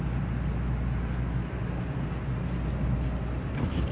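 Steady low rumble and hum of an MTR M-Train electric multiple unit, heard from inside the car.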